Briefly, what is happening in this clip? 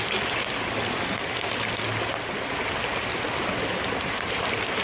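Bacon sizzling in a frying pan over a wood-burning camp stove, with irregular sharp pops of spitting fat, against a creek flowing steadily behind.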